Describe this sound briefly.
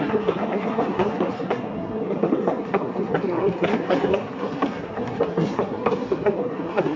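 Passenger cars of a train rolling past close by: a steady rumble of wheels on rail with many sharp clicks over the joints.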